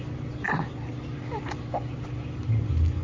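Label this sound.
baby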